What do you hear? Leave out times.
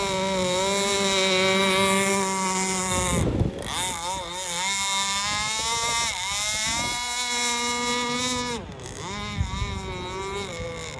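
A 26cc two-stroke gasoline engine on a 48-inch Pro Boat RC speedboat running at speed. Its high engine note rises and falls again and again as the throttle changes and the boat makes its passes.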